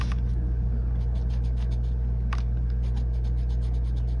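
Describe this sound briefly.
Arteza coloured pencil scratching on colouring-book paper in a run of short, quick strokes.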